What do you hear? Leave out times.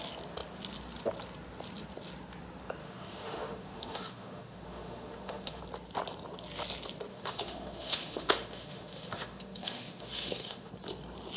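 Close-miked chewing and mouth sounds of someone eating rice and chicken curry by hand.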